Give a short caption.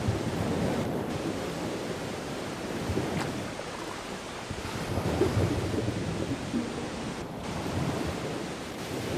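Loud rushing noise that swells and falls, heaviest in the low range.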